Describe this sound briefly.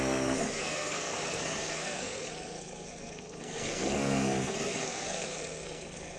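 Corded electric rotary hammer chiselling into masonry, run in several long bursts, its motor pitch rising as each burst starts.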